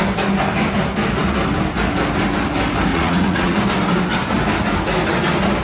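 Darjeeling Himalayan Railway narrow-gauge steam toy train running, heard from aboard: a steady, loud train noise with a rapid, even beat.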